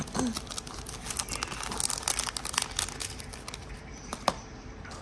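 Thin clear plastic packaging bag crinkling as it is handled, mixed with sharp clicks and taps of small plastic storage boxes; one click near the end stands out.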